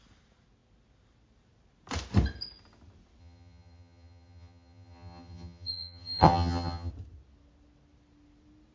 Sound effects > Objects / House appliances
Pantry Door Open & Close
Wooden kitchen pantry door is opened and closed.